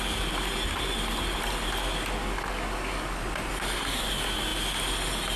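Small screwdriver working screws out of an Acer laptop's plastic base: a few light ticks, with two sharper clicks close together about three and a half seconds in, over a steady background hiss.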